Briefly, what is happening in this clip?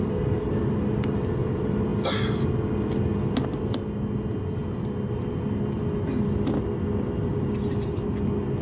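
Cabin noise of a Boeing 737 MAX 8 taxiing, heard from a window seat over the wing: its CFM LEAP-1B jet engines run steadily at taxi power as a low rumble, with a faint regular pulse in the hum and a few light clicks.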